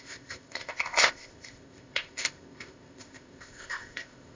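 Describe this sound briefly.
Hard polystyrene model-kit body halves handled, pressed and twisted together by hand.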